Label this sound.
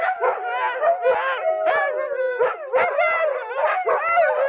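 husky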